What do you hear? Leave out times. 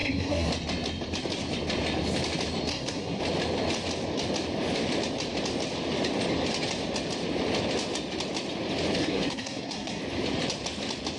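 A freight train of loaded and empty tank wagons passes close by, its wheels clattering steadily over the rail joints.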